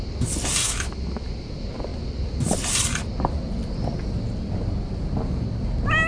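A cat hissing twice, each hiss a loud breathy burst lasting over half a second, then a short meow near the end.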